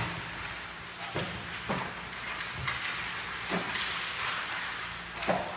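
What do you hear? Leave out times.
Ice hockey play on the rink: skates scraping the ice over a steady low hum, with a run of sharp knocks from sticks and puck, about eight in all, irregularly spaced.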